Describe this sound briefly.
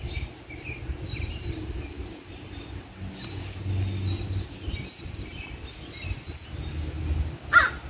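Crows cawing.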